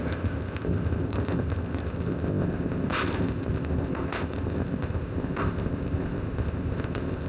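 A sheet of paper burning: a steady low rumble of flame with scattered sharp crackles, the loudest a little past two and a half seconds in.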